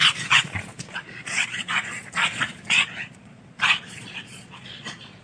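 A puppy yapping: a quick run of about ten short barks that stops about three and a half seconds in.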